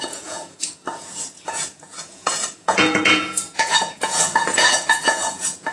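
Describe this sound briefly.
A metal spoon scraping and clinking against a bowl and a metal cooking pot (degchi) as chicken curry is spooned out over rice and spread.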